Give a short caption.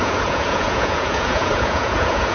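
Fast, rock-lined Merced River rushing steadily, with occasional low bumps on the microphone.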